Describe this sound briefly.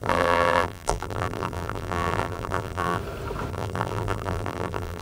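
Cricut Explore Air 2 cutting machine working through a cut: its motors whir faintly as the blade carriage and mat move.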